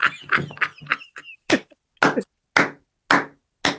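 A man laughing into a close microphone in short, breathy bursts, each one sharp and separate, quicker at first and then about two a second.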